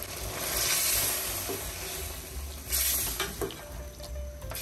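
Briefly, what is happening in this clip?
Mutton and freshly added yogurt sizzling in hot oil in a steel pot as a ladle stirs them.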